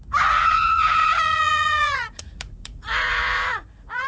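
A person screaming: two long held screams, the first about two seconds long, the second shorter, each dropping in pitch as it ends, with a few sharp clicks in the gap between them.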